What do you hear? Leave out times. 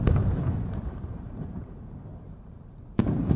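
Japanese aerial firework shells going off.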